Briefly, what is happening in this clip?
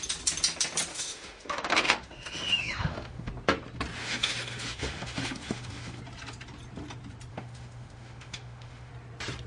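Small dogs' claws clicking and collar tags jingling on a tile floor.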